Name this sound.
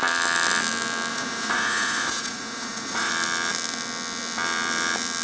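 TIG welder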